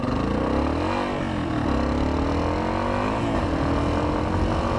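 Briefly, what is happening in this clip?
Yamaha 250 dual-sport motorcycle's single-cylinder engine. It runs under wind rush while riding.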